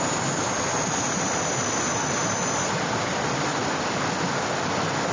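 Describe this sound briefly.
Small shallow stream running over stones with a steady rushing babble, a little stronger than a trickle.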